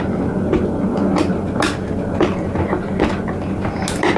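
Small irregular clicks and taps of fingers handling tiny antenna cable connectors on a remote control's circuit board, with a sharper click about four seconds in as a connector snaps into place. A faint steady hum runs underneath.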